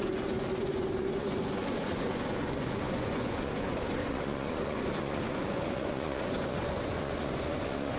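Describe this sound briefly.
Go-kart's Predator 212 single-cylinder four-stroke engine running at full throttle.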